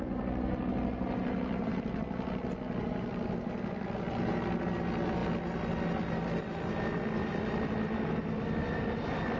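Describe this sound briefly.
Firefighting helicopter with a slung water bucket flying overhead: a fast, steady rotor beat with engine whine.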